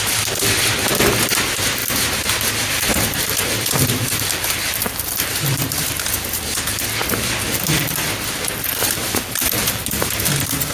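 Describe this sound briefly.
Cockatiels eating seed: a stream of small, sharp, irregular clicks and crackles as their beaks crack and husk the seeds.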